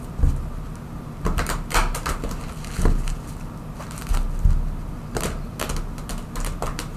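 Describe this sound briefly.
A deck of tarot cards being shuffled and handled by hand: irregular soft clicks and taps.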